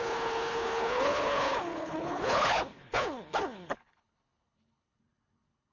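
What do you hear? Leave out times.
Electric motors of a GEPRC Skip HD 3 FPV quadcopter whining at a steady pitch, with a couple of brief rises as the throttle changes.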